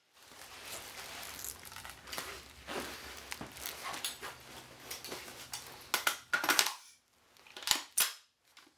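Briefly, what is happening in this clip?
G&G CM16 Raider gas blowback airsoft rifle firing single shots in runs of several, each a sharp pop, with short pauses between runs.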